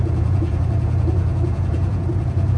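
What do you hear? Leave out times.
Kenmore 80 Series top-load washing machine in its final spin: the motor and spinning tub give a steady low hum that holds an even level throughout.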